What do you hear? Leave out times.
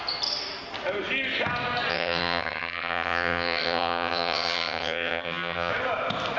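A basketball bouncing on a hardwood gym floor during play, amid many overlapping voices talking and calling out in a large gym hall.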